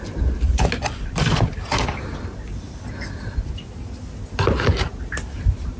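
Items being put back into a cardboard gift box: a spiral-bound planner and a candle jar set in among the tissue paper, giving a few light knocks and clatters, a cluster about a half to two seconds in and another about four and a half seconds in.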